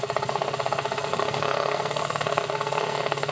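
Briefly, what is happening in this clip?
Small two-cylinder gas engine of a 1/8-scale RC car running steadily on a dyno, driving the wheels against the rollers.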